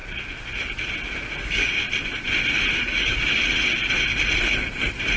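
Wind buffeting the microphone, a steady low rumble with an even hiss above it that grows a little louder about one and a half seconds in.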